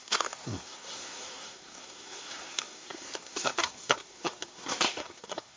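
Handling noise of hand tools worked against a tree trunk: scattered light clicks and taps, more of them in the second half, over a faint hiss, with no power tool running.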